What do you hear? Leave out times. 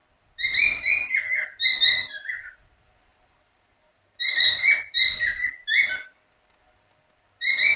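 Cockatiels chirping.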